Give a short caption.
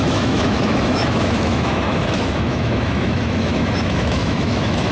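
Freight cars of a mixed freight train rolling past at close range: a loud, steady rumble and rattle of wheels on rail, with wheel clicks over the rail joints.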